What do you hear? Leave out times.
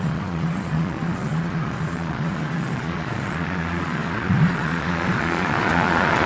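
Road traffic.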